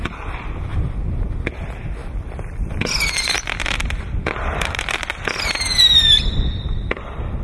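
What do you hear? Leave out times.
Fireworks going off: repeated bangs and crackle.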